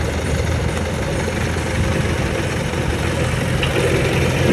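Diesel engines of heavy earth-moving machinery running steadily, a low even drone.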